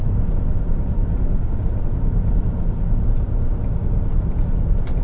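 Peterbilt 379 semi truck heard from inside the cab while driving: a steady diesel engine hum under road noise, with a single sharp click about five seconds in.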